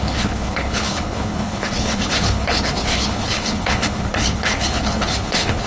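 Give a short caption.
Chalk writing on a blackboard: faint, irregular taps and short scratchy strokes as words are written out, over a steady low hum.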